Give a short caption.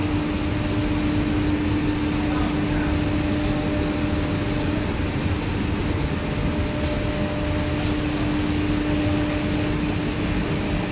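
Industrial textile-finishing machinery running steadily.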